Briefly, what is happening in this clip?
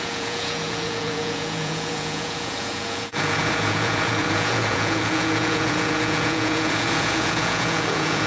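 Heavy construction machinery engines running steadily, with a steady mechanical drone and noise.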